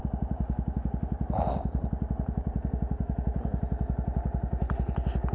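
SYM Wolf 125 motorcycle's single-cylinder four-stroke engine idling steadily, an even putter of about twelve pulses a second.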